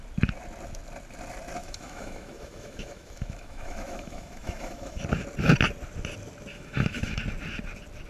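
Longboard rolling on asphalt: steady wheel and road noise, broken by a few short louder thumps, the strongest a little past the middle.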